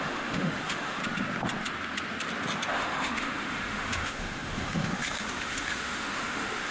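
Kitchen knife paring the skin off a raw sweet potato: a run of short scraping cuts and small clicks of the blade through the peel, over a steady background hiss.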